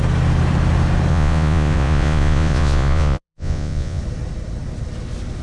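Camper van driving, heard from inside the cabin: a loud, steady low engine and road drone. About three and a half seconds in it cuts off suddenly, then comes back quieter and rougher.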